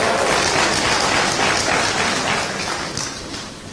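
Congregation applauding, the clapping fading out over the last second.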